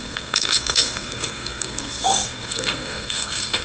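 Loose rhinestones shifting and rattling in a small plastic container as it is tilted and handled, with a few sharp clicks around a second in and faint rustles after.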